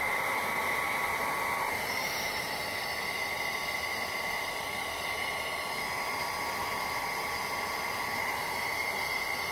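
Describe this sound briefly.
Handheld hair dryer switching on and blowing steadily, a motor whine over rushing air, drying lace-wig glue at the hairline until it sets clear.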